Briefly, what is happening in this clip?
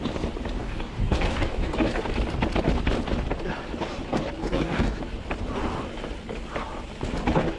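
Mountain bike riding down a dirt trail: tyres rolling over the ground with frequent knocks and rattles from the bike, and wind buffeting the microphone.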